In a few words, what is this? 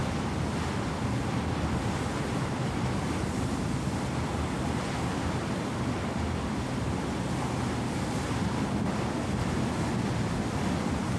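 wind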